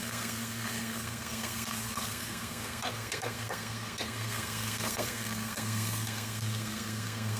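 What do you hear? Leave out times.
A metal spatula stirring chopped ridge gourd and drumstick pieces in a stainless steel pan, clinking sharply against the pan a dozen or so times at irregular moments. Under the clinks the vegetables keep up a steady sizzle with a low hum.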